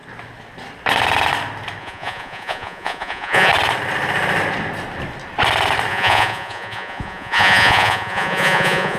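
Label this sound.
airsoft gun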